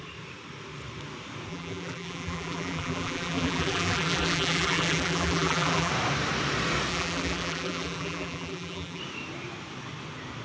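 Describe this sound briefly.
Road traffic.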